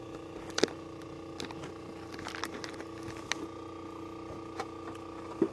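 Scattered knocks and clatter of fishing gear being handled against the side of a small wooden fishing boat, the loudest about half a second in and another near the end, over a steady hum.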